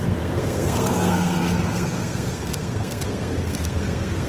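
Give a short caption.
Street traffic.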